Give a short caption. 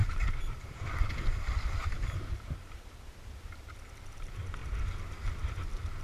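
Skis hissing and scraping through soft, chopped-up snow as the skier turns downhill, with wind rumbling on the helmet camera's microphone.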